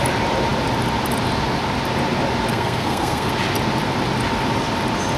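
Steady noise of ventilation fans running in a large hall, with a faint high steady whine.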